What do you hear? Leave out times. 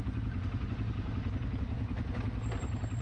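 ATV engine running steadily as the quad is ridden along a trail, with a strong low hum.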